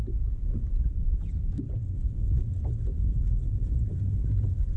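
Wind buffeting the microphone as a steady low rumble, with choppy water lapping against the hull of a bass boat.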